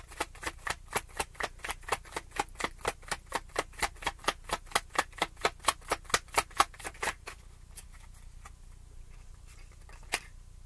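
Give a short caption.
A deck of tarot cards being shuffled by hand.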